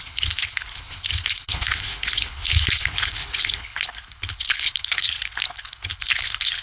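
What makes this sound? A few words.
gloved hands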